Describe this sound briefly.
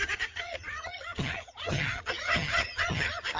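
Laughter: a run of short, rising-and-falling laughs and chuckles that goes on without a break.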